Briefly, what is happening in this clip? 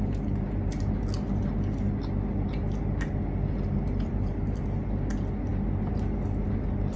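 Close-miked chewing: soft, wet mouth clicks and smacks of someone eating, over a steady low hum.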